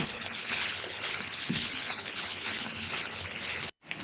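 Chicken mince sizzling and crackling in a hot non-stick tawa over a high flame as it is stirred. The sound cuts out abruptly for a moment near the end, then carries on quieter.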